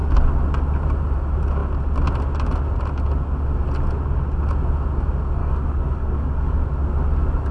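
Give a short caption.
Car driving at about 40 km/h, heard from inside the cabin: a steady low rumble of engine and tyre noise.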